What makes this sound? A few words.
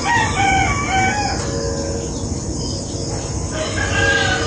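bird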